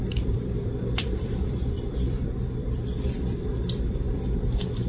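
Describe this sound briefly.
Irregular light clicks and taps of a pointed metal pick prying at a small diecast toy car and its parts, over a low steady hum.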